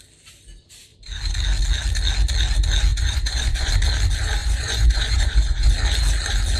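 Wooden surikogi pestle grinding miso round the ridged inside of an earthenware suribachi mortar: a continuous rapid scraping with a low rumble, starting about a second in.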